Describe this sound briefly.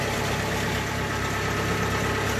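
Diesel engine of a used Kubota DC70 rice combine harvester running steadily at a constant speed, with its belt-driven pulleys turning.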